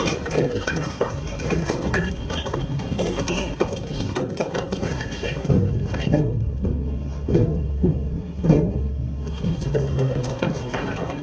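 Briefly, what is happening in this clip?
Side-loader garbage truck running, heard from inside its hopper, with loose recyclables clattering and knocking about many times over a steady low engine hum.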